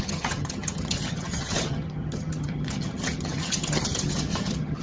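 Thin translucent packaging wrapper crinkling and rustling in the hands as a smartwatch charging cable is pulled out of it, with scattered faint crackles.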